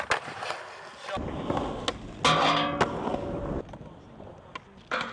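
Skateboard tricks: sharp tail pops and board landings click and slap, with urethane wheels rolling on concrete in between.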